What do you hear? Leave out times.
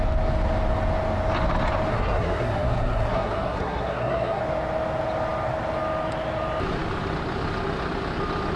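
Diesel engines of heavy construction machinery, excavators and trucks, running steadily.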